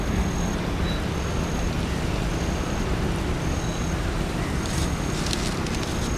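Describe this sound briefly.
Outdoor lakeside ambience: a steady low rumble.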